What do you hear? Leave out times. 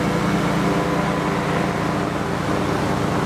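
Small engine on a bowfishing boat running steadily: a constant, loud drone.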